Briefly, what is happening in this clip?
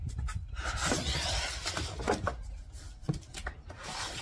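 Cardboard box flaps being pulled apart and folded back, with scraping and rustling of the cardboard and a few light knocks.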